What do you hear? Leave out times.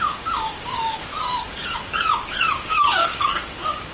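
Young puppies whimpering.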